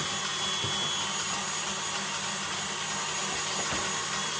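Two sharp knocks right at the start, then a steady machine hum with hiss underneath.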